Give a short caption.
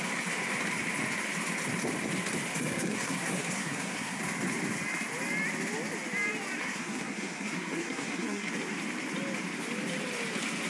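Ride-on miniature train running along its track: a steady rumble with irregular rattling from the cars, and short voices of passengers over it.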